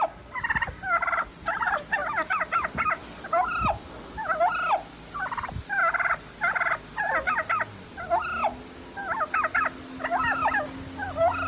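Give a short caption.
Bronze turkey hen calling almost without pause in fast runs of short, agitated notes: an upset hen scolding a white tom.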